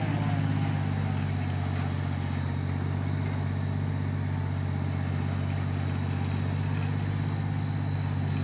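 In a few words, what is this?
truck engine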